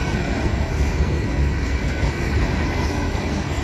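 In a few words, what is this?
freight train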